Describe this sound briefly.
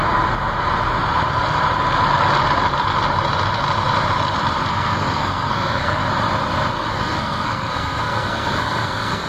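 Mirage volcano show's eruption effects: a loud, steady rumble that slowly fades as the fire dies down.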